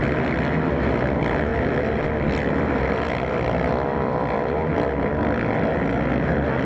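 Motocross bike engines running hard on the track, their pitch rising and falling as the riders go on and off the throttle through the corners and jumps.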